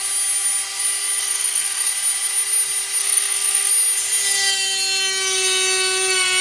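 Dremel rotary tool with a diamond cutting wheel running at high speed with a steady whine, cutting a small tube; its pitch drops slightly about four and a half seconds in.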